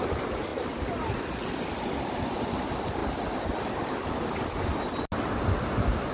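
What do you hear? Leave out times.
Wind buffeting a phone microphone: a steady rushing hiss with uneven low rumbling.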